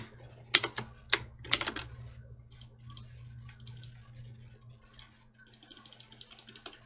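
Computer keyboard and mouse clicks: a quick run of sharp clicks in the first two seconds, then scattered fainter clicks, over a steady low hum.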